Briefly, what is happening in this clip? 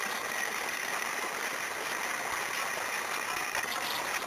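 Steady scraping hiss of skis sliding over groomed snow while being towed uphill on a drag lift.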